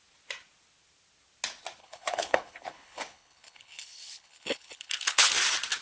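Thin plastic packaging of a natto tub crinkling and rustling in short spells as it is handled and opened, loudest about four and a half to five and a half seconds in, after a small click near the start.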